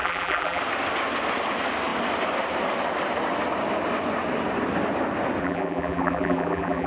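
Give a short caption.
Jet engines of a formation of nine BAE Hawk T1 trainers running as they fly past overhead. The noise swells and eases, with several abrupt jumps in level.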